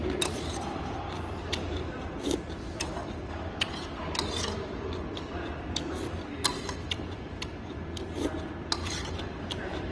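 Metal spoon clinking and scraping against a soup bowl while soup is eaten: a scatter of short, sharp clicks at irregular intervals, over a steady low hum.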